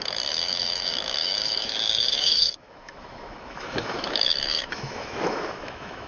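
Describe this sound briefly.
Conventional big-game reel screaming as a hooked fish strips line off against the drag: a fish has taken the bait and is running.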